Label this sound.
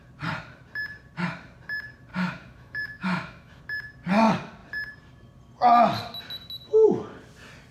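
breathing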